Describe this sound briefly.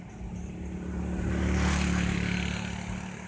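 A motor vehicle driving past.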